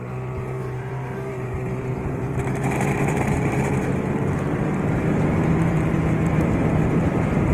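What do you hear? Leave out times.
Snowmobile engine running while the sled travels along the trail.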